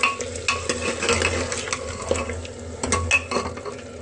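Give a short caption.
Mutton pieces with ginger-garlic paste frying in oil in a pressure cooker, sizzling steadily, while a steel ladle stirs them with irregular scrapes and clinks against the pot. This is the bhuna (browning) stage of the cooking.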